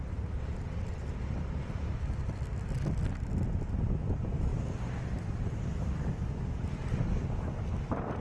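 Wind buffeting the microphone while riding a motorcycle, with the motorcycle's engine running underneath as a steady low rumble.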